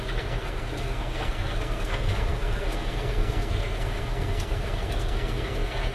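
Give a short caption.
Massey Ferguson 5713S tractor engine running steadily under load while pulling a four-furrow plough through stubble, with scattered clicks and rattles.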